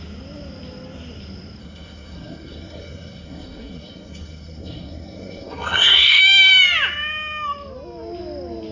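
Two domestic cats caterwauling in a close face-to-face standoff: low, drawn-out wavering yowls. About two-thirds of the way through, one cat lets out a loud, high, rising-then-falling screaming yowl before the low yowling resumes.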